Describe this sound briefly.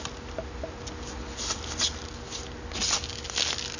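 A hand brush sweeping spilled potting soil and grit across a wooden shelf: a series of short scratchy strokes.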